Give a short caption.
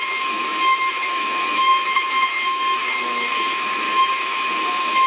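CNC router spindle running at speed, its bit cutting a relief pattern into a wooden board: a steady high-pitched whine over a continuous hiss of cutting.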